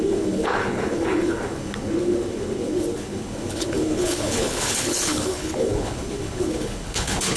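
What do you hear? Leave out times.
Rostov chilik fancy pigeons cooing without a break in a small loft, with occasional sharp clicks or taps.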